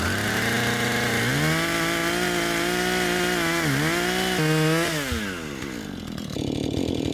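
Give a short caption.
Husqvarna two-stroke chainsaw cutting through a fallen branch in about five bursts of full throttle.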